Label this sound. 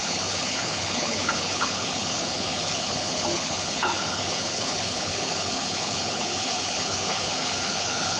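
engine parts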